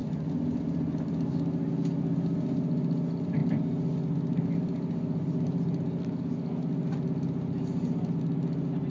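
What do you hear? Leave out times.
Diesel passenger railcar heard from inside the cabin.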